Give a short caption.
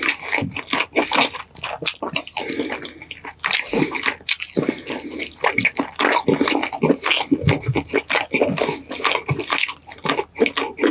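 Close-miked mukbang eating of honey-glazed chicken drumsticks with olives: biting and chewing mouth sounds, a dense irregular run of small clicks and smacks.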